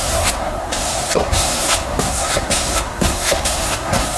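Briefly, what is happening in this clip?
Pasting brush swishing over a painted wall as wallpaper paste is brushed on.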